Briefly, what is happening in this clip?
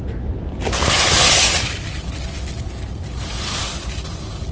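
Tent door zipper being pulled in a few strokes, two of them with a buzz that rises and falls in pitch, among loud rustling and scraping of tent fabric.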